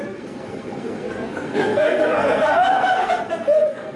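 People laughing and chuckling, loudest about one and a half to three and a half seconds in.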